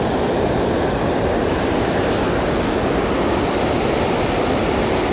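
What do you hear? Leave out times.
Mountain stream rushing steadily over a rocky bed.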